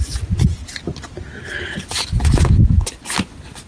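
Pokémon trading cards handled and flicked through by hand: a run of short card clicks and rustles, louder for a moment about two and a half seconds in.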